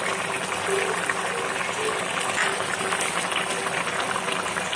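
Thick beef leg masala curry boiling in a pot, a steady bubbling hiss, with a single small click about two and a half seconds in.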